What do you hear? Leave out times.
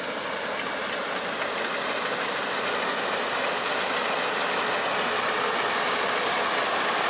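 Kubota ER470 combine harvester's diesel engine and threshing gear running under load as it cuts and takes in flattened rice.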